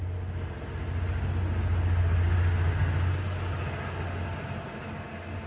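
A passing vehicle: a low hum with a rushing noise that swells to a peak about two seconds in, then fades away.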